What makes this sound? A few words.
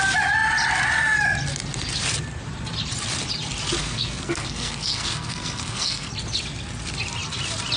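rooster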